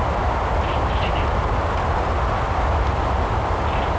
貓公石海濱公園, Lieyu Township - Wind and waves
Birds singing, In the woods, Wind and waves
Zoom H2n MS +XY